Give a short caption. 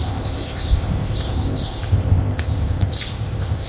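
Birds chirping in the park trees at dawn.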